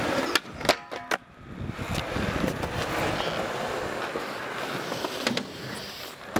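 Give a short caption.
Skateboard wheels rolling on concrete, a steady rushing rumble broken by several sharp clacks and knocks as the board hits the ground.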